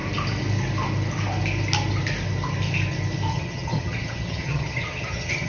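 A person chewing pisang goreng (fried banana) and handling a fork, with small scattered clicks, one sharper about two seconds in, over a steady hiss and low hum.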